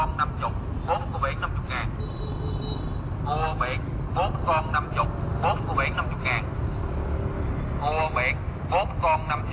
Speech > Solo speech
Của Biển Bốn Con 50, Bốn Của Biển 50 Ngàn
Man sell crab. Record use iPhone 7 Plus 2024.12.23 17:08